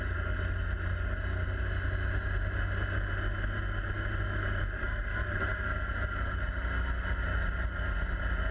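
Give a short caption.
Yamaha YXZ1000R SS side-by-side's three-cylinder engine running steadily under way, heard from inside the open cab with a heavy low rumble.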